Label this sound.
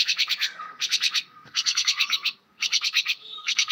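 myna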